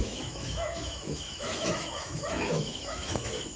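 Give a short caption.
Piglets calling in short, overlapping grunts and squeals.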